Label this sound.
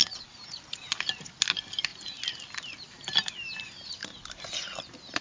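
cutlery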